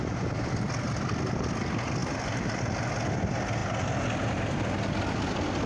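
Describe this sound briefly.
Class 33 diesel locomotive's engine working hard as a train pulls past at close range.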